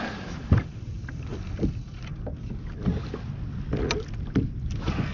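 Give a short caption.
Small waves lapping and slapping against a plastic kayak hull over a steady low wind rumble on the microphone, with scattered light knocks and clicks.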